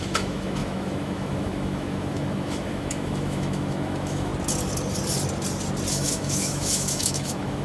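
Steady machine hum with several fixed low tones, with a few sharp clicks just after the start and a spell of high-pitched rustling and clinking from about four and a half to seven seconds in.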